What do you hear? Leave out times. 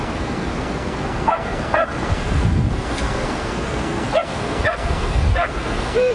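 Steady rushing of a waterfall.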